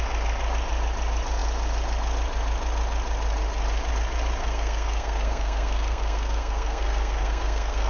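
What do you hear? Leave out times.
An MGB's 1.8-litre B-series four-cylinder engine idling steadily with its air cleaners off, its twin SU carburettors just set for mixture and balance so that both sound the same.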